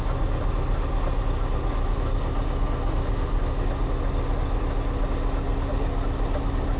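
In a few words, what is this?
truck engine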